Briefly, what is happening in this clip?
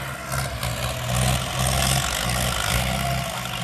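Farm tractor's diesel engine running under load as it drives across ploughed, furrowed soil, a steady low hum that grows louder as the tractor comes closer.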